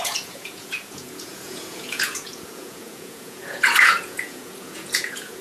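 Kittens splashing and paddling in shallow bathwater in a tub: a few short, soft splashes, the loudest about three and a half seconds in.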